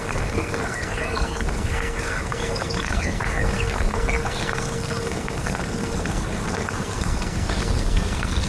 Bayreuth, Deutschland, Eremitage - Eremitage
Little fountain at the "Erimitage Kanalgarten"